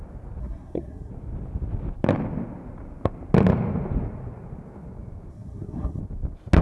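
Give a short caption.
Aerial firework shells bursting overhead: about a dozen sharp bangs at irregular intervals, each trailing off in a long low echo.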